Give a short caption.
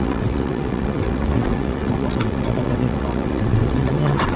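Vehicle's engine and tyres running steadily on a rough dirt track, heard from inside the cabin as a continuous low rumble, with a few short knocks as it goes over bumps.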